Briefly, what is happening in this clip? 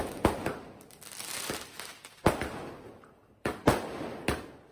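Aerial fireworks going off: a dozen or so sharp bangs at uneven intervals.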